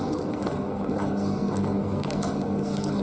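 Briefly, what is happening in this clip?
Footsteps on a gritty, debris-strewn concrete floor, with scattered crunches and sharp clicks, over a steady low hum.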